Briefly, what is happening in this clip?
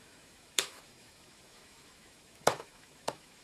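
Spoon clinking against an enamel bowl while stirring food: about eight sharp, short knocks at irregular intervals.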